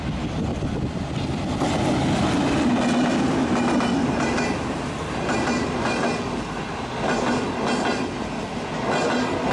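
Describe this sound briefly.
Passenger train of Trenes Argentinos blue-and-white coaches hauled by the CKD 8G diesel locomotive passing at close range.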